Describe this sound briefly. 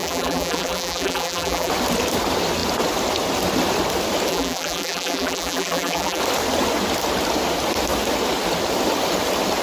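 Shallow river flowing over stones, a steady rush of water, with a few brief splashes as a gutted carcass is rinsed in it.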